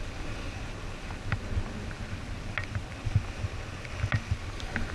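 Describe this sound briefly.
Snowboard sliding and scraping over packed, tracked snow, with wind noise rumbling on the microphone. A few sharp clicks or knocks cut through.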